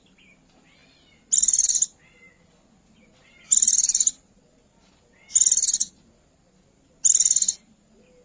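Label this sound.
white-eye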